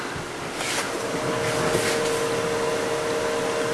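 Steady static hiss from radio test-bench equipment, with a low steady two-note hum coming in about a second in and holding.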